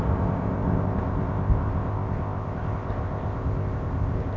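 Steady low rumble of road, tyre and engine noise inside the cabin of a Skoda Kamiq 1.5 TSI cruising at about 75 km/h on a motorway.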